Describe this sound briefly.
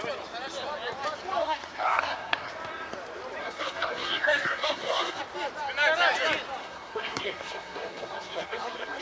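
Footballers' voices shouting and calling to one another across an open pitch during play, coming in bursts, with a few sharp knocks scattered among them.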